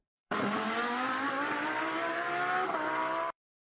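A car engine revving, loud, its pitch climbing slowly for about three seconds before cutting off abruptly.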